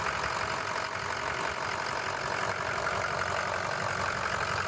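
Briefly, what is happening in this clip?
Ford 6.0L turbo-diesel V8 of a 2006 F-250 Super Duty idling steadily, heard close up in the open engine bay.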